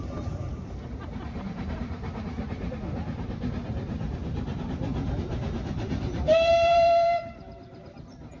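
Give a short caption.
Narrow-gauge steam train with wooden carriages rolling past, wheels clicking over the rail joints, the sound fading as it draws away.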